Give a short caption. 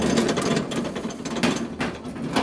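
Homemade electric lawn tractor being driven across a bumpy yard: a steady, busy rattling and clattering of the machine as it rolls.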